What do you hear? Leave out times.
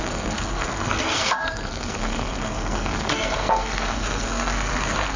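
Two metal kothu blades chopping rapidly on a hot flat iron griddle, a fast metallic clatter with brief ringing clinks, over the steady sizzle of kothu roti frying.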